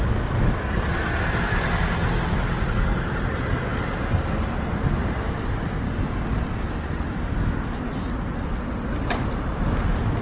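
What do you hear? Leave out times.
Urban road traffic heard from a moving bicycle: a steady rumble of cars and engines running and passing.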